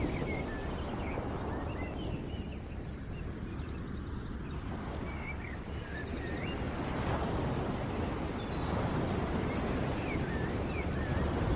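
Birds chirping, with a couple of quick trills, over a rushing noise that swells and fades every few seconds: a nature ambience track.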